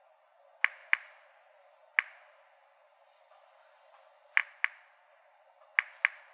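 Series 900 Mini-Monitor Geiger counter clicking at random, irregular intervals: seven sharp clicks, several in close pairs, each one a detected radiation count from the pile of bananas, whose potassium-40 adds to the background.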